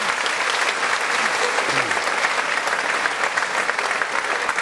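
Large audience applauding, a dense, steady clapping that holds at full strength.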